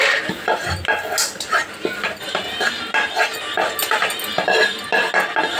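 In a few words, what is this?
pan scraping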